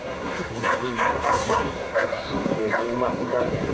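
A dog barking and yipping repeatedly in short, sharp barks, with a quick run of the loudest barks a little after half a second in.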